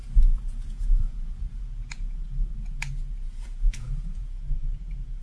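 A few light, separate clicks of tweezers on resin diamond-painting drills, roughly one a second, after a short rustle and a dull bump at the start.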